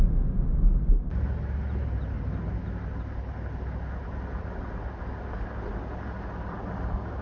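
A low rumble cuts off sharply about a second in. After it, a car on the move gives a steady rushing road and wind noise, with a few low buffets near the end.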